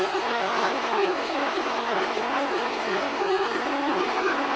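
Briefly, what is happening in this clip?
A pack of pro race trucks with Chevrolet crate V8 engines running at race speed around a short asphalt oval. It makes a steady, loud engine drone whose pitch rises and falls as the trucks come round and pass.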